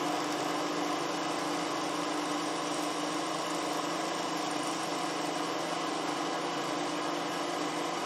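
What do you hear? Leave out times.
Milling machine running steadily while a 3 mm carbide end mill cuts a slot into a steel lathe parting blade under flood coolant: an even machine whine with several held tones.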